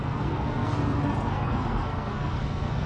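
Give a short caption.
Road traffic passing on a busy city boulevard: a steady wash of engine and tyre noise over a constant low hum.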